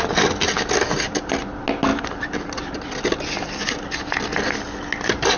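Foil wrapper crinkling and a small plastic toy capsule from a chocolate surprise egg being handled and pried open, with a run of sharp plastic clicks and taps.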